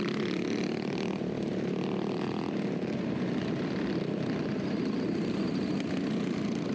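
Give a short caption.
Minibike engines running steadily under way in a group ride: a continuous, loud engine drone as the bike carrying the camera picks up speed among the others.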